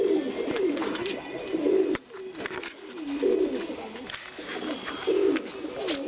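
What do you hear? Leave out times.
English tippler pigeons cooing, several birds at once in a continuous overlapping warble, with now and then a short sharp knock.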